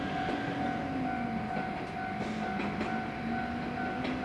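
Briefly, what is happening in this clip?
Shinkansen station platform ambience: a steady electrical whine with a higher tone pulsing on and off, a lower hum that slowly falls and rises in pitch, and a few faint clicks.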